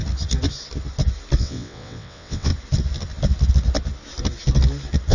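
Computer keyboard typing: irregular key clicks and dull thumps in quick runs, with short pauses between words.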